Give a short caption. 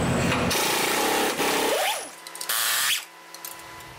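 Skid steer engine running loudly.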